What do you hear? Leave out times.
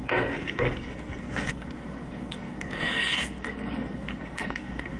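A metal spoon clinks against a small glass bowl while stirring a sauce.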